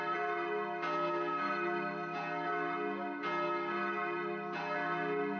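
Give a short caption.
Steel church bells cast by the Bochumer Verein in 1921, swinging and ringing together.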